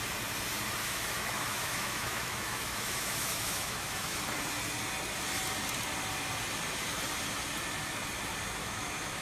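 Ruwac Range Vac 220 portable industrial vacuum running steadily, its floor tool drawing lead dust off a concrete floor: a constant rush of air and motor noise with a faint steady whine.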